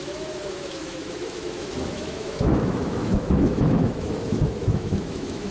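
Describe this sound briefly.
Thunderstorm: heavy steady rain.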